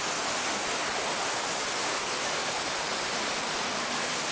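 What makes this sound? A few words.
river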